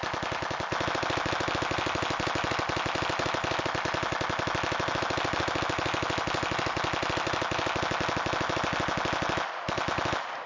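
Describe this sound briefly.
Tippmann Ordnance hand-cranked, belt-fed .22 LR Gatling gun firing a long, unbroken string of rapid shots.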